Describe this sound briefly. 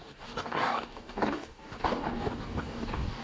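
Mountain bike riding down a rocky dirt singletrack: constant rumble and crunch of the tyres over dirt and stones, broken by frequent irregular knocks and rattles as the bike hits rocks and bumps.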